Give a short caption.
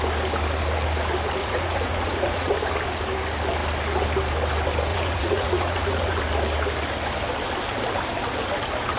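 Crickets chirping in a steady, continuous high-pitched chorus over the even rush of river water.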